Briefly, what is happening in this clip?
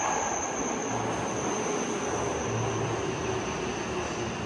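Yokohama subway train pulling into an underground platform.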